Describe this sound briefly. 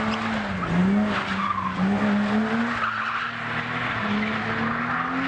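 BMW E30 with a 2.7-litre M20B27 straight-six being drifted. The engine revs rise and fall over and over while the rear tyres skid and squeal continuously.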